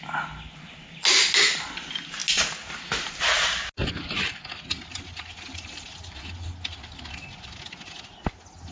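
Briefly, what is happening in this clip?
Sharp metallic clicks and knocks of a socket wrench worked on the timing sprocket bolt of a Jeep 2.5 litre four-cylinder engine block, as the bolt is run in and tightened to torque.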